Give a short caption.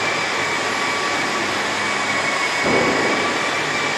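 Canister vacuum cleaner running steadily, its motor giving a constant high whine over the rush of air, while the floor nozzle is worked over the floor.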